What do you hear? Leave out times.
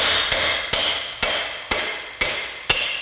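Hammer blows on a steel C-frame press set over a lower control arm, knocking out the old bushing: two light knocks as the tool is set.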